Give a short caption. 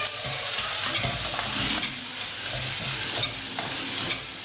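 Sliced onions sizzling in oil in a stainless steel kadai while being sautéed with a metal spatula, which scrapes and clicks against the pan now and then.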